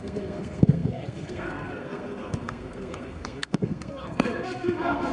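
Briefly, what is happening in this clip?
Footballs being kicked during training: several sharp thuds of boot on ball at irregular moments.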